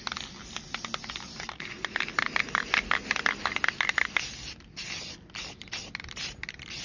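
Aerosol spray paint can hissing in several bursts with short gaps between them, a run of quick ticks in the middle.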